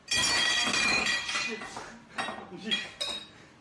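Tableware being struck and clinking with a ringing tone: one loud strike a moment in, then several fainter ones that die away.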